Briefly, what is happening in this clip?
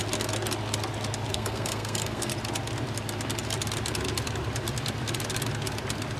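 G-scale model freight cars rolling past on garden railway track, with rapid, irregular clicking and rattling of wheels on the rails over a steady low hum.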